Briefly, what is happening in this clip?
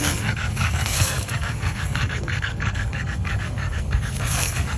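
French bulldog panting with quick, evenly spaced breaths.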